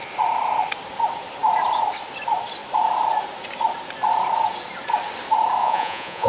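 A bird calls over and over in a steady rhythm: a short note, then a longer hooting note, the phrase repeating about every second and a quarter. A brief knock sounds near the end.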